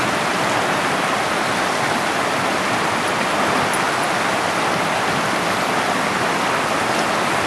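A wide river rushing through rapids: a steady, even wash of fast-flowing water.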